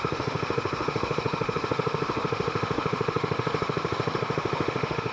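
Small gasoline outboard motor pushing a jon boat along at low speed, running with a steady, rapid putter.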